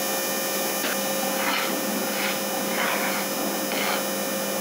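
Steady electrical hum, with a handful of faint scrapes from a steel ladle stirring thick chutney in a kadhai.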